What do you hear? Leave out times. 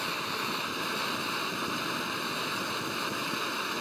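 Small canister gas stove burning under a metal camping mug: a steady, unbroken hiss of the burner flame with no change in level.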